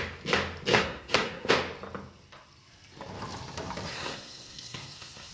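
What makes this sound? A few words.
frying food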